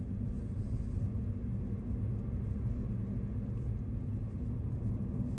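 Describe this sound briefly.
A car driving.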